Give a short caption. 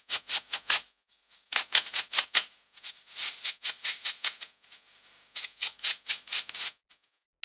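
Hand-sanding a small model part on an abrasive pad.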